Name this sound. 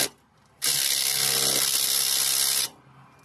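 impact wrench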